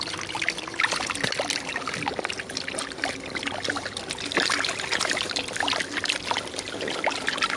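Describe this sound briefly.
Shallow water trickling along a muddy channel, with many small irregular splashes and slaps of fish thrashing in it.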